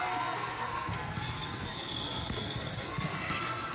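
Volleyball being struck during a rally: several sharp slaps of hands and arms on the ball, the loudest about two and a half seconds in, over steady crowd chatter and players' calls in a large hall.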